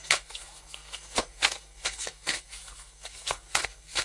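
A deck of oracle cards being shuffled by hand, the cards snapping against each other in short, irregular clicks, about two or three a second.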